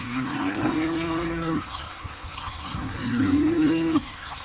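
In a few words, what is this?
cow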